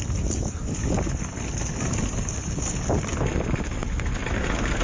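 Retro downhill mountain bike rolling fast down a leaf-covered dirt trail: a steady low rumble of tyres and bike over the ground, mixed with wind buffeting the microphone.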